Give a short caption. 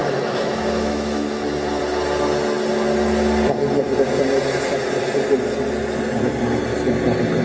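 Live experimental krautrock band playing a dense droning noise piece: held tones over a thick, noisy wash of sound.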